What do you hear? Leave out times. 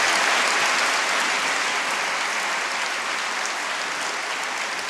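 A large audience applauding, a dense sustained clapping that slowly dies down.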